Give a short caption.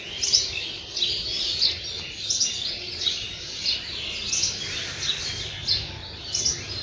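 Many small birds chirping and tweeting continuously over a low steady hum.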